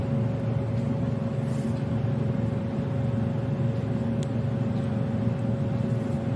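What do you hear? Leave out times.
Steady low mechanical hum with a constant higher whine above it, unchanging throughout, with a few faint ticks.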